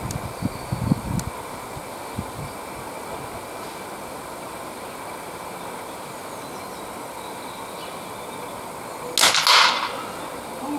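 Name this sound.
air rifle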